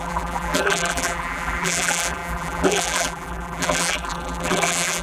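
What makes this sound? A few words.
manure fork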